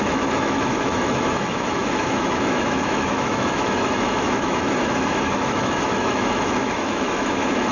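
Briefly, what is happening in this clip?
Steady car-cabin noise from the engine, tyres and ventilation fan.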